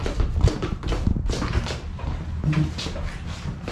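Handling noise from something heavy being carried and set down: a string of knocks, scuffs and rustles, with a brief high squeak near the start.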